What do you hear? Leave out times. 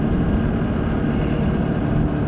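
Motorcycle engine running steadily, with an even hum and no change in pace.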